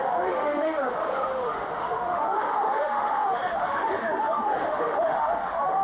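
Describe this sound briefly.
Crowd of spectators chattering and calling out, many voices overlapping into a steady babble with no single clear speaker.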